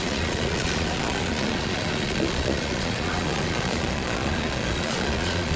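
Freight train of covered hopper cars rolling past close by, steady and loud, the steel wheels running over the rails.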